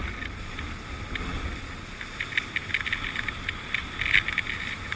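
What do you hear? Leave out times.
Dog sled gliding over a packed snow trail: a steady scraping hiss from the runners.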